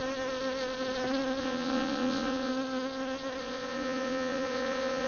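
A honeybee buzzing in one steady, continuous drone whose pitch wavers slightly.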